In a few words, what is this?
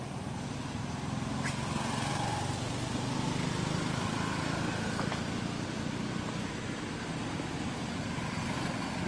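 vehicle engine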